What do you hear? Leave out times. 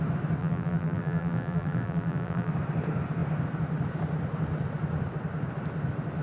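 2TE10U two-section diesel locomotive's 10D100 two-stroke opposed-piston diesel engines running with a steady low drone, slowly fading as the locomotive moves away.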